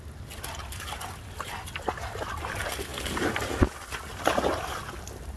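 Rottweilers panting, then running and splashing through shallow floodwater, with a sharp splash about three and a half seconds in and more splashing just after.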